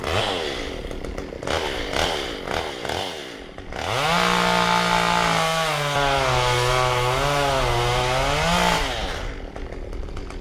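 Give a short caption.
Chainsaw running at high revs.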